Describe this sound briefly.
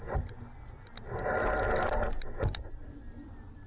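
Wind buffeting the microphone over choppy water.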